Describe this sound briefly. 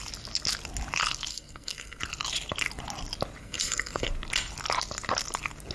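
Close-miked chewing of soft frankfurter (wurstel) pieces: irregular wet mouth clicks and smacks.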